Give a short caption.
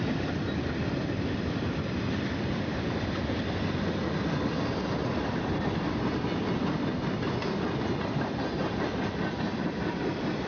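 Freight cars of a passing mixed freight train (covered hoppers, boxcars and tank cars) rolling by close at speed: a steady, loud rumble of steel wheels clacking on the rails.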